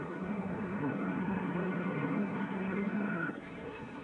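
Steady machinery drone: a low hum with a set of steady higher tones above it, which drops away about three and a half seconds in.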